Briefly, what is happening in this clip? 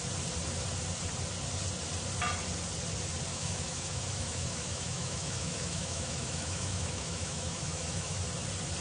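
Marinated beef strips and butter sizzling steadily in a nonstick frying pan, over a steady low hum.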